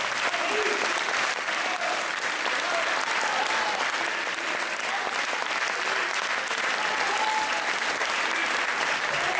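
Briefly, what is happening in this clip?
Concert audience applauding steadily.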